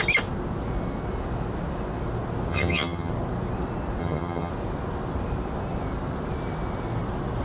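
Peregrine falcon giving two short calls about two and a half seconds apart, each a quick pair of notes, over a steady background hum.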